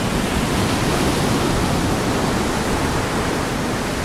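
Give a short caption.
Small ocean waves breaking and washing up on a sandy beach, a steady rushing that slowly swells and eases, with wind on the microphone.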